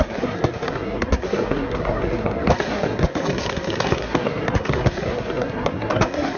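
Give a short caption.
Fireworks and firecrackers going off all over a city at once: a dense, unbroken barrage of bangs and crackling with no pause.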